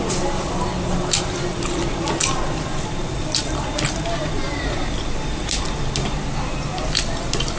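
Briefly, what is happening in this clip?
Eating rice and curry by hand: fingers squishing and mixing the food on a plate, with wet chewing and mouth clicks scattered throughout, over a steady low hum.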